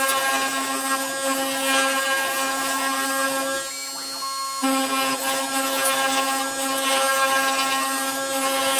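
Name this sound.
CNC router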